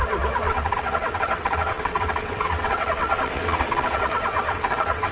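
Car starter solenoid chattering in a rapid 'tec tec' clicking as the key is held to start, without the engine catching.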